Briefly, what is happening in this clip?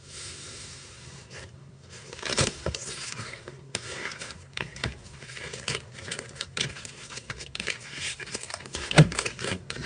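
Hands squeezing and kneading slime: a dense run of crackles, pops and squishes.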